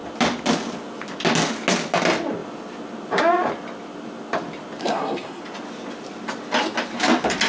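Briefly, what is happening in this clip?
Irregular knocks and clunks of a dishwasher being handled by a small child: its door, dish rack and control buttons.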